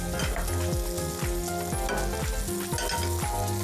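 Tuna steaks sizzling steadily as they fry in garlic butter in a pan, with a few light clicks of utensils against the pans.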